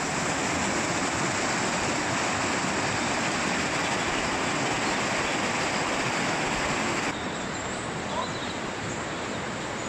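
Mountain river rushing over rocks and rapids: a steady, full hiss of running water. About six and a half seconds in it cuts abruptly to a quieter, steady rush.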